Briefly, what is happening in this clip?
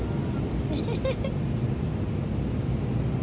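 Steady cabin noise of a jet airliner in cruise flight.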